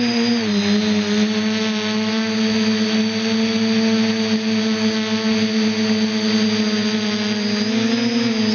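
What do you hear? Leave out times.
Electric motors and propellers of a radio-controlled quadcopter, heard from on board, humming steadily with a high whine over the top.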